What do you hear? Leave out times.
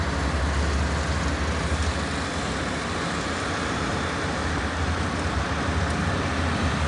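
City street traffic.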